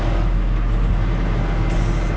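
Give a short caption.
Modern New Holland tractor's diesel engine running steadily, heard inside the cab as it drives and tows a dead tractor on a strap, with a few short knocks along the way.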